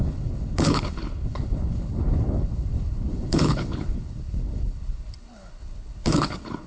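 Three single rifle shots, about two and a half seconds apart, each a sharp crack with a short echo trailing off. The shots are from an M4-type carbine.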